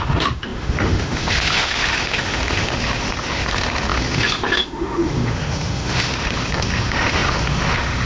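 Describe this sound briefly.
Water gushing from a cast-iron hand pump and splashing over hands as the handle is worked.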